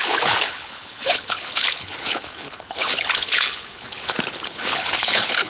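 Water sloshing and splashing irregularly, with scattered knocks and crackles.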